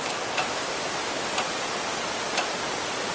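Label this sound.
clock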